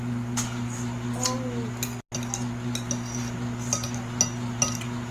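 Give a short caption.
Metal fork and spoon clinking and scraping against a glass plate while eating noodles.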